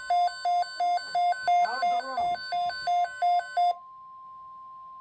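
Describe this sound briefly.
Midland NOAA weather alert radio sounding its watch alert.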